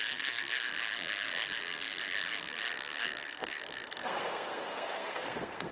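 Spinning fishing reel cranked quickly to retrieve line: a steady, fine, high-pitched whirr that stops abruptly about four seconds in.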